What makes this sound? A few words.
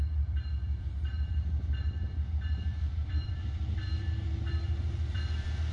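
locomotive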